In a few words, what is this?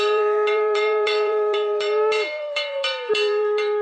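conch shell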